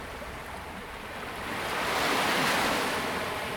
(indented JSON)
{
  "title": "六塊厝, Tamsui Dist., New Taipei City - the waves",
  "date": "2016-04-16 07:16:00",
  "description": "Aircraft flying through, Sound of the waves\nZoom H2n MS+XY",
  "latitude": "25.24",
  "longitude": "121.45",
  "altitude": "5",
  "timezone": "Asia/Taipei"
}